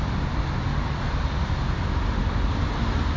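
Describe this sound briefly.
Road traffic on wet streets.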